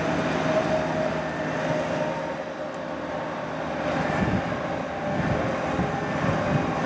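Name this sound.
bucket truck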